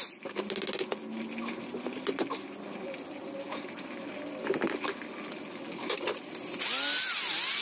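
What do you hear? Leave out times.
Corded electric hand drill boring through a wooden knife-handle block: the motor whine rises each time the trigger is squeezed.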